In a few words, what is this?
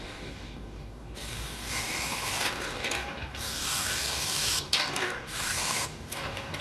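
spray can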